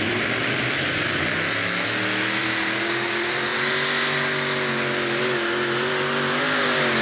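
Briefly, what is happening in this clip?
Modified pulling tractors' racing engines at full throttle while pulling the sledge, their pitch bending up and down with the load.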